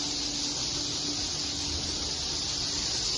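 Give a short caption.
Dense, steady high twittering of a large flock of swiftlets flying inside a swiftlet nesting house, with a low steady hum beneath.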